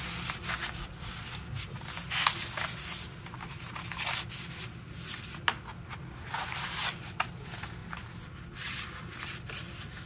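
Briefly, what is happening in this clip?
Paper pages and cards of a handmade journal rustling and flapping as they are turned and handled, with small sharp taps and clicks, over a low steady hum.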